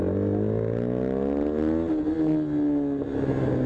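Motorcycle engine heard from the rider's seat, accelerating as the bike pulls away, its pitch climbing for about two seconds, then levelling off and easing slightly.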